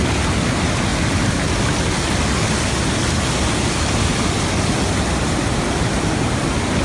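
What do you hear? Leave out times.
Fast, swollen river water rushing over and between rock slabs at a waterfall: a steady, full, deep rush of water.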